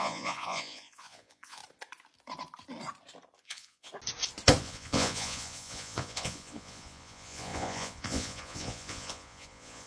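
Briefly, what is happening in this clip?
A bull terrier vocalizing in a few short bursts.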